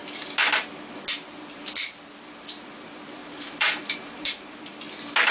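Heritage Arms .22 single-action revolver being unloaded: about seven sharp metallic clicks, unevenly spaced, as the ejector rod punches rounds out and the cylinder is turned to the next chamber, with cartridges dropping onto the table.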